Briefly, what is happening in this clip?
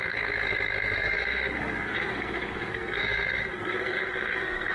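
DT-75 crawler tractor's diesel engine running under load as its dozer blade pushes deep snow, a steady drone with a whine on top.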